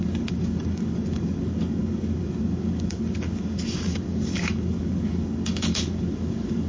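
A plastic slime jar being handled and its plastic screw-top lid twisted off: scattered faint clicks and taps, a brief scrape of the lid about three and a half seconds in, and a couple of sharper clicks about five and a half seconds in, over a low steady hum.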